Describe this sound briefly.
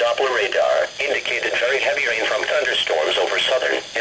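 A weather radio broadcast: a voice reading out a severe weather warning through a small radio speaker. It sounds thin, with almost no bass and a steady hiss behind it.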